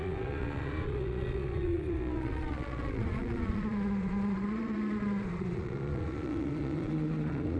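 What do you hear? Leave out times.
Suzuki GSX-R 750 SRAD's inline-four engine heard from onboard on track.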